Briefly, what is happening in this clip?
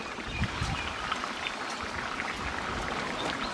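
Watery jackfruit and potato curry bubbling steadily as it boils in a metal pan, to cook the jackfruit through and reduce the water. It swells a few times as a metal spatula stirs it.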